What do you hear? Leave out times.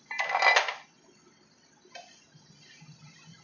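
A black spatula scraping and knocking against a frying pan while shredded chicken is stirred.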